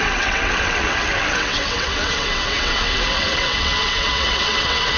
Ormeau Park
Laying down by the tree
United Kingdom, European Union